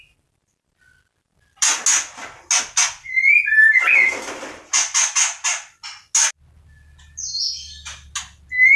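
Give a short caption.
White-rumped shama (murai batu) singing.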